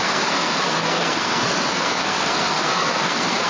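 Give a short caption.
Shallow mountain creek running over rocks: a steady, even rush of flowing water.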